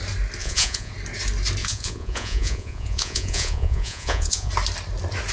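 Fire of dry twigs and straw burning in a hearth, crackling and snapping irregularly over a low rumble, cutting off abruptly near the end.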